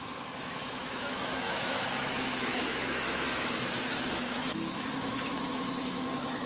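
Small scooter engine running steadily with a fast, even pulsing, stepping slightly higher in pitch about four seconds in.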